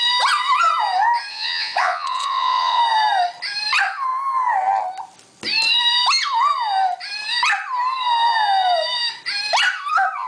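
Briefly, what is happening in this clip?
Small long-haired dog howling: a long series of drawn-out howls, most sliding down in pitch, with short breaks between them.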